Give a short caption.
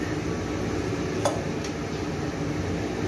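Batter sizzling on a hot flat pan on a gas stove: a steady hiss over a low rumble.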